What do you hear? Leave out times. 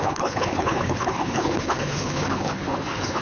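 Silkie chickens clucking as the flock walks along.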